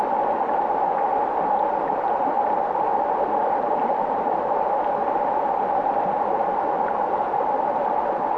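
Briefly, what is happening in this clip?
Shallow rocky mountain stream running over stones: a steady rush of flowing water.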